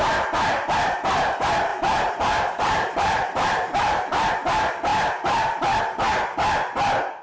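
A man barking like a dog at the top of his voice: a fast, even run of very loud barks, about three a second, that stops abruptly about seven seconds in.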